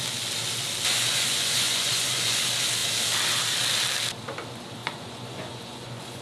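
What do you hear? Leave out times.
Food frying and sizzling in hot pans, with stirring and light clinks of metal utensils. The sizzle gets abruptly louder and quieter several times, with quieter stretches of hiss in between.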